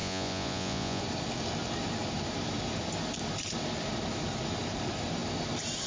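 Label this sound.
cordless drill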